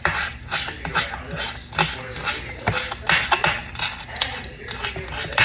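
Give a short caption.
Kitchen knife chopping green herbs on a wooden cutting board: irregular quick knocks of the blade on the board.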